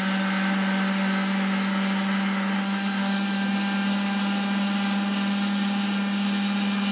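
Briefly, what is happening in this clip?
Small electric motor of a rose engine's powered cutter running steadily at high speed while the spinning bit cuts a scalloped rosette pattern into the work.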